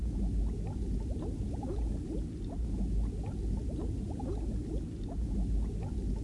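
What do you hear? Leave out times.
Continuous bubbling and gurgling of water, thick with small bubble pops over a steady deep rumble.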